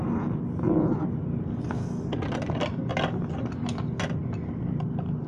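Handling noise close to the microphone: scattered sharp clicks and light knocks, thickest in the middle, over a steady low hum.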